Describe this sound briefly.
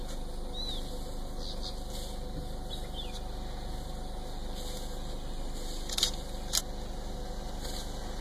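A car engine idling steadily, heard from inside the vehicle.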